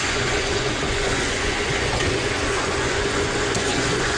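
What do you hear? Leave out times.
Fish cakes and onions stir-fried in sauce in a pan, stirred with a wooden spatula: a steady sizzle under a steady hum, with scattered knocks and scrapes of the spatula against the pan.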